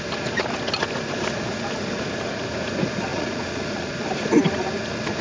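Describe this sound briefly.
Indistinct voices of people chatting in the background, with no one voice up close. A faint, steady high-pitched whine runs underneath, and there are a few light clicks.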